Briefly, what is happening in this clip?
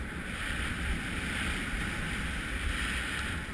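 Skis sliding and scraping over packed, tracked snow on a downhill run, a hiss that swells and fades with each turn, over wind buffeting the microphone.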